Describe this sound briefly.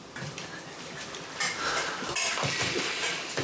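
Metal spoon clinking and scraping against a steel saucepan as pasta hoops in tomato sauce are spooned onto toast.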